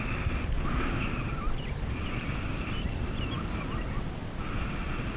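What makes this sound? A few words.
animal calls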